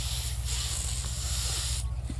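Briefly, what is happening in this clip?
A person blowing up a latex balloon: breath rushing into it in long puffs.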